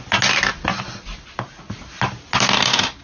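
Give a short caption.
Plastic toy mallet tapping the plastic ice blocks of a penguin ice-breaking game, with blocks clattering as they knock loose: about a dozen sharp clicks at uneven spacing, each with a short rattle.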